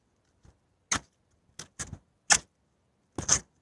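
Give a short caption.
Footsteps crunching on a frozen, ice-crusted roof: short sharp crunches at an uneven walking pace, some of them doubled.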